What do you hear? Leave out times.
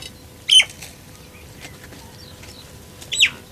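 Farmyard birds calling.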